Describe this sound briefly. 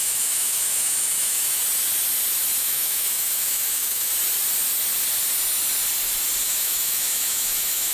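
Compressed air jetting from a hand-held nozzle onto a bare steel motorcycle frame.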